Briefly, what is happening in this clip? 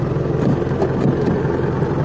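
A vehicle engine running steadily at low revs, with a few knocks.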